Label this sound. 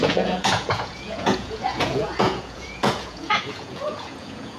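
hammer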